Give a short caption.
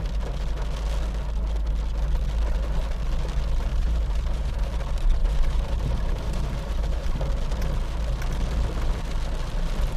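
Steady low rumble of a car's engine and tyres on a wet road, heard from inside the car, with rain spattering on the windscreen.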